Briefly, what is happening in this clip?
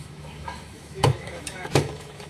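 A hammer knocking on wooden concrete formwork to strip it loose.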